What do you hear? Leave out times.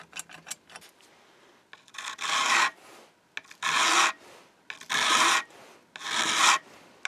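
Hand file rasping across a steel key bit clamped in a bench vise.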